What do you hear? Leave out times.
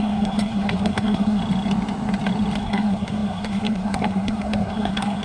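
Steady low mechanical hum, engine-like.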